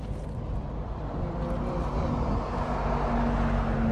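A motor vehicle going past: engine hum and road noise building to a peak about three and a half seconds in.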